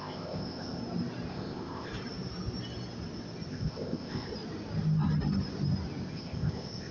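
City street ambience: a low traffic rumble with fragments of passers-by talking, and a thin steady high tone throughout. There is a brief louder swell about five seconds in.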